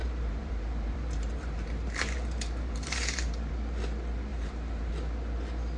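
Crisp lettuce leaf being bitten and chewed: a few short crunches between about one and three seconds in, over a steady low hum.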